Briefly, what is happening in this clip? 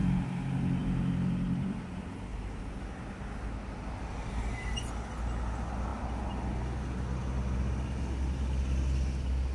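Road traffic passing close by: a heavy truck's engine rumbles steadily as it approaches with a minivan and motorcycles.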